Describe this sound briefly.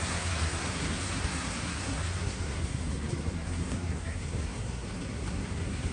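Steady rain falling on leafy plants and ground, an even dense hiss with a low rumble underneath.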